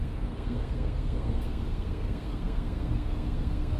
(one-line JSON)
{"title": "wolfsburg, brücke zur autostadt, rolltreppe", "description": "aufgang zur stadtbrücke\ndoppelrolltreppe, morgens\nsoundmap nrw\n- social ambiences, topographic field recordings", "latitude": "52.43", "longitude": "10.79", "altitude": "59", "timezone": "GMT+1"}